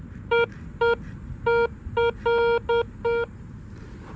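Metal detector giving about seven short beeps at the same steady pitch, one held a little longer, as its search coil passes over a target in a loose pile of dug-up dirt.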